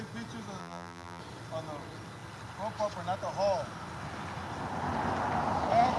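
A security patrol car rolling slowly up close, its tyre and road noise building steadily from about four seconds in.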